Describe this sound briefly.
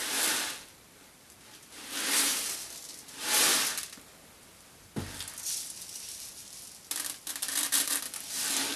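Lye (sodium hydroxide) crystals poured from a plastic jug into a foam cup: a hissing rattle of falling granules that starts and stops several times as the pour is topped up.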